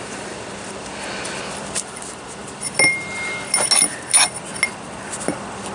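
Wind chime pipes clinking against each other several times as the cord they hang on is knotted. The clinks are bunched about four seconds in, and one strike about three seconds in rings on briefly with a clear tone.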